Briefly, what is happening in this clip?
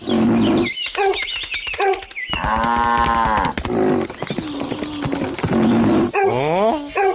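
Cattle mooing.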